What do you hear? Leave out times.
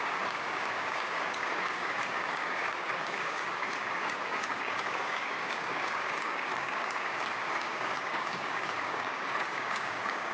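Audience applauding steadily.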